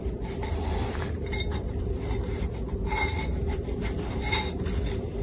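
Fingers rubbing and sliding over an aluminium transmission piston and its new rubber seals while spreading assembly lube: several faint, soft scuffing strokes over a low background hum.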